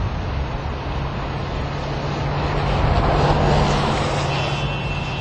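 A road vehicle passing close by: its noise swells to a peak about three and a half seconds in and then fades, over steady outdoor noise and a low hum.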